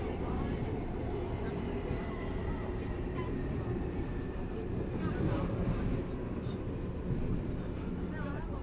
Hong Kong tourists dialogue sound, from Sun Yat-Sen Memorial Hall station to Taipei Main Station, Sony PCM D50 + Soundman OKM II